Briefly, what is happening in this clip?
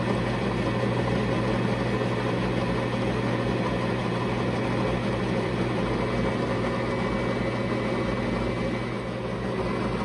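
Metal lathe running, its motor and gearing humming steadily while a lathe tool takes a roughing cut on round metal bar stock, with the rough hiss of the cut over the hum.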